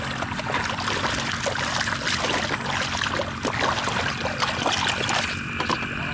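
Hands groping and swishing through shallow muddy water, a patter of small splashes and drips that stops about five and a half seconds in. A steady high insect drone carries on after it, with one sharp click near the end.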